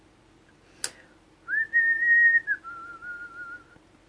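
A sharp click, then a person whistling softly to herself: one held note, then a lower, wavering note.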